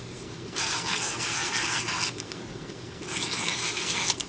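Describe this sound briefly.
Marker tip drawing loops on a paper journal page: faint scratchy rubbing strokes in three short spells with quieter pauses between.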